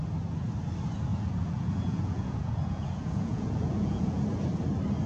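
Steady low outdoor rumble with a hiss over it, even throughout.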